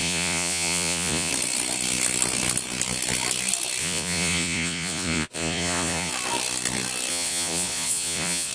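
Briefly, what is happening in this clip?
Small tabletop ultrasonic cleaner running with water in its tank: a steady electrical buzz with hiss from the cavitating water.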